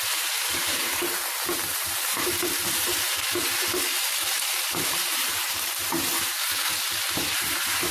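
Noodles, shredded vegetables and chicken sizzling in oil in a kadhai, stir-fried with a wooden spatula that scrapes and taps against the pan at an irregular pace.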